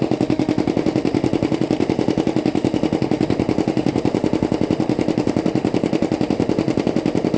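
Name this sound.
tractor engine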